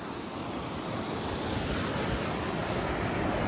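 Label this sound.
river rapids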